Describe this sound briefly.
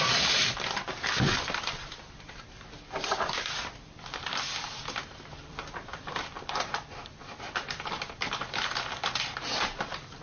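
Pink plastic bags rustling and crinkling in irregular bursts as parts are unwrapped.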